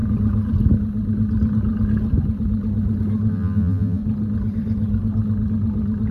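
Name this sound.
boat motor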